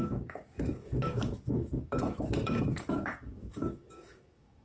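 Wooden spoon stirring sliced raw potatoes in oil in a glass mixing bowl: a quick, irregular series of knocks and clinks against the glass, each with a short ring, stopping about three and a half seconds in.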